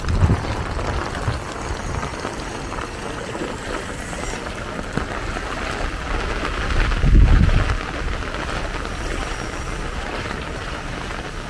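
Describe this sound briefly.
Steady hiss of heavy rain, with a few dull low thumps.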